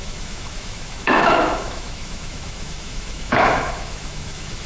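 Three short knocks, about two seconds apart, over a low steady hum.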